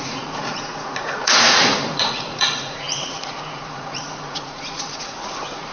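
Small birds chirping in short high calls in the background. About one and a half seconds in, a single sharp crack that fades over half a second, followed by two lighter clicks.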